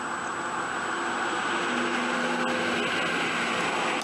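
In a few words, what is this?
hammer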